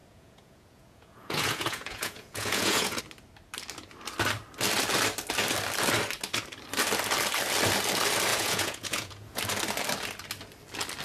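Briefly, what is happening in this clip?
Clear plastic bags of LEGO parts crinkling as hands handle and sort them.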